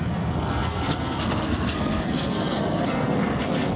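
BAE Hawk T1 jets passing overhead in a display, a loud, steady jet-engine noise.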